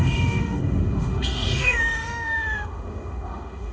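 A cat meowing twice: one meow ending shortly after the start, then a longer meow about one and a half seconds in that falls slightly in pitch, over a steady low background rumble.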